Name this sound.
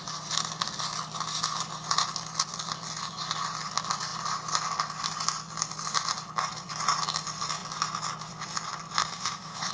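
welding arc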